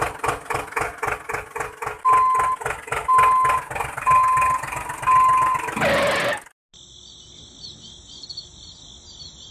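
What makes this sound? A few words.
tractor engine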